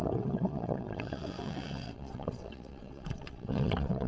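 Scuba diver breathing through a regulator underwater: rumbling, gurgling bursts of exhaled bubbles, with a short hiss between about one and two seconds in, and another bubble burst near the end.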